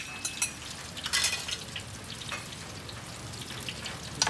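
Hot oil sizzling in a large wok as cucur sayur vegetable fritters deep-fry, with several sharp clinks of a metal ladle-mould, near the start, about one and a half seconds in, and again near the end.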